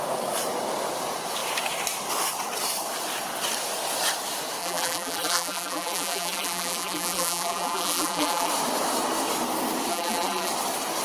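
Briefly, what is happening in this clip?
Steady rushing outdoor background noise, with scattered light crackles of dry leaf litter as macaques move over the forest floor.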